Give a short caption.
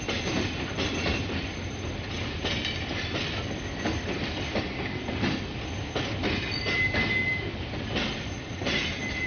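Loaded freight hopper wagons rolling past, their wheels clattering over the rail joints with repeated clicks, while thin high-pitched wheel squeal comes and goes.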